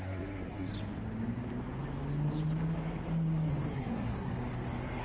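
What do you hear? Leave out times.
Street traffic.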